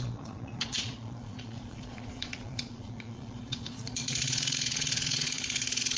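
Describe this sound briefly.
Escualo fishing reel, just reassembled and greased, being cranked by its handle. A few sharp knocks of the reel being handled come first.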